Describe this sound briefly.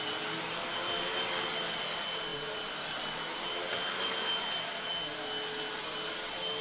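Upright vacuum cleaner running steadily on carpet during a pre-vacuum, a constant high whine over a lower motor hum that shifts slightly in pitch as it is pushed back and forth.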